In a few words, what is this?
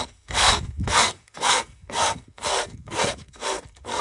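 hide scraper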